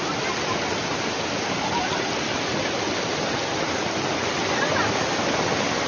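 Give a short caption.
Muddy floodwater rushing down a street.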